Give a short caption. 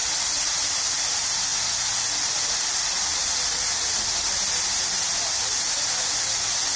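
Dandelion-hemisphere fountain nozzle spraying.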